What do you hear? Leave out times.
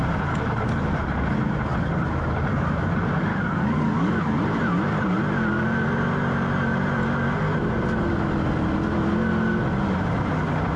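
Dirt-track race car engine heard from inside the cockpit at racing speed.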